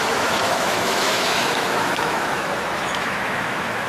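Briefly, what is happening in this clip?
Freight train rolling away in the distance: a steady hiss of wheels on rail.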